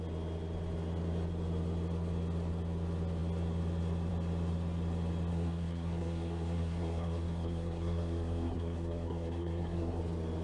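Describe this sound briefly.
Side-by-side ATV engine running steadily while cruising along a paved road, heard from on board as a loud, even drone.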